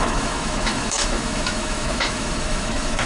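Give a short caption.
Scattered light clicks and taps of small parts on a VCR tape-deck mechanism being handled and worked loose.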